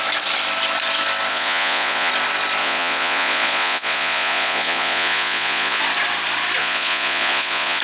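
A sailboat's engine running at a steady speed while motoring, giving an even hum under a rushing hiss of water and wind. A sharp click sounds about three and a half seconds in, with a couple of fainter ones near the end.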